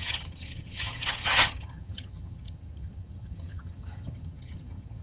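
Plastic bag crinkling as a taco is handled in it, with a sharp crackle just before one and a half seconds in, followed by faint crunching and chewing.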